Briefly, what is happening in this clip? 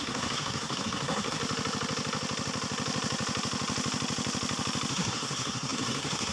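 Small single-cylinder diesel engine running steadily under load, driving a water pump, with the rush of water gushing out of the pump's discharge pipe over it.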